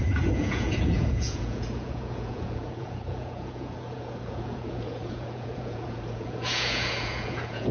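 Inside a Seibu 2000 series electric multiple unit: a steady low hum from the train, with a burst of compressed-air hiss lasting about a second, some seven seconds in.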